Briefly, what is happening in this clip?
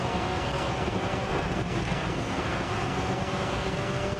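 Mazda Miata race car's four-cylinder engine running hard under load, heard from inside the stripped, caged cockpit. Its pitch climbs slowly, drops back at each shift and climbs again, over steady road and wind noise.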